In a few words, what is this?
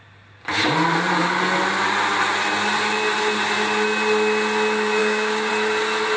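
blender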